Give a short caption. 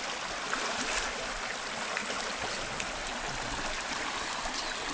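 Shallow rocky mountain river running: a steady rush of water over stones in low, fast riffles.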